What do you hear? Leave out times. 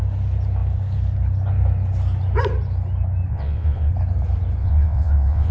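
A dog barking.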